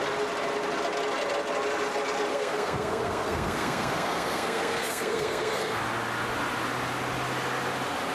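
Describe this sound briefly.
Steady rumble of heavy vehicle engines and road traffic.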